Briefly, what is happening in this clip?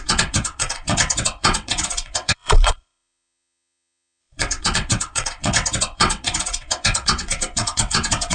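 Computer keyboard typing in two quick runs of key clicks, each run ending with a single sharper, louder click.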